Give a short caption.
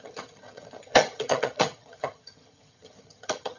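Hard plastic clicks and knocks from a Bernina 6100 upright vacuum cleaner's bottom plate and brush roll being fitted back and snapped into their pop-release latches.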